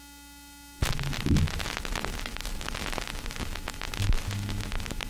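Turntable stylus set down on a 7-inch 45 rpm vinyl single. A steady mains hum, then a thump as the needle lands about a second in, followed by crackles and pops from the record's lead-in groove.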